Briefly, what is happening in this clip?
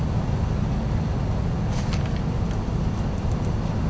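Steady low rumble of room air conditioning.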